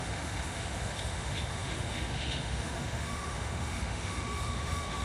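Outdoor night ambience: a steady low rumble with a thin steady hum, and brief high chirps in two clusters, about one and a half seconds in and again near the end.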